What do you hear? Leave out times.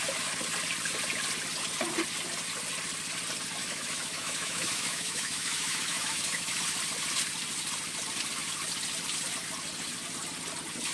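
Water running steadily, a continuous even rush with no break.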